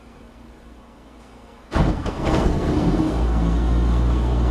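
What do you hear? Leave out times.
A Kubota V3800 four-cylinder diesel driving a generator starts after a quiet glow-plug preheat.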